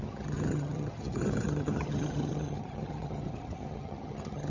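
Domestic cat purring, a steady low rumble, with short high chirps in pairs every second or two.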